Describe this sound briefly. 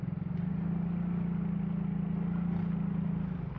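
Vehicle engine running under steady load on a muddy offroad track.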